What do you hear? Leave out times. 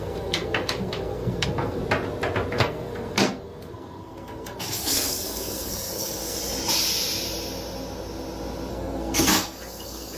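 Metro-North M7 railcar toilet flushing.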